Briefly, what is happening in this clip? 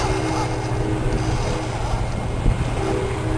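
Electric motor and geared drivetrain of a scale RC rock crawler whining in bursts as it is throttled up the rock.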